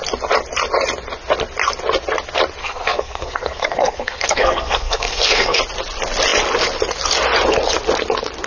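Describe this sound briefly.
Close-miked ASMR chewing and biting of a tall stacked cheeseburger layered with beef patties and melted cheese: a continuous run of irregular crunchy clicks and mouth sounds.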